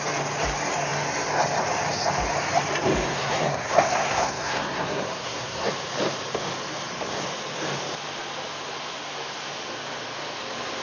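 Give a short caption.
AKEN DW2000 1650 W electric pressure washer spraying a car: the hiss of the high-pressure water jet over the pump motor's steady hum.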